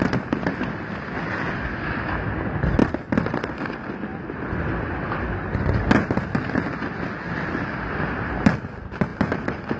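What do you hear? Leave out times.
Fireworks display: aerial shells bursting in a dense barrage of sharp bangs at irregular intervals, several close together at times, over a continuous rumble of launches and bursts.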